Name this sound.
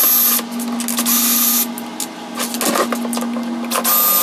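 cordless drill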